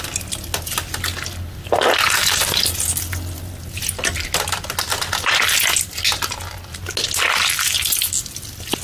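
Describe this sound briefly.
Bead-filled slime being squeezed, stretched and pressed by hand, giving irregular bursts of crunchy crackling as the beads squish, with a few quieter pauses.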